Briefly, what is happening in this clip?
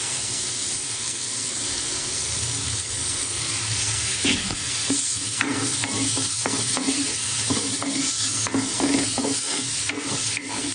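Chopped onions sizzling in a little oil in a kadhai, stirred with a wooden spoon that scrapes and knocks against the pan many times.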